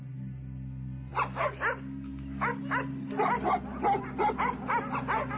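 Dog yipping and whimpering: a quick series of short, high calls with bending pitch, starting about a second in, over a steady low drone.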